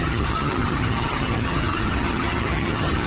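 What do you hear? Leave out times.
Electric locomotive passing close by.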